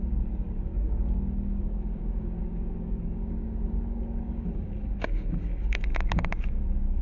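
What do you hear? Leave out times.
Car engine and road noise on a wet road, heard from inside the cabin through a dashcam.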